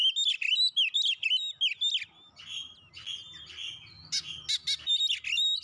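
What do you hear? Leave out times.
Oriental magpie-robin singing.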